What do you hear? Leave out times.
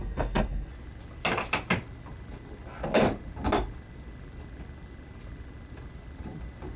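Plastic ink pad cases and craft tools handled and set down on a work mat: scattered knocks and clicks.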